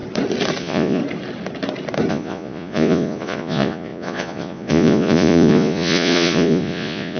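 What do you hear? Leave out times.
Fireworks fired at close range: a long string of bangs and crackles, with shells launching and bursting.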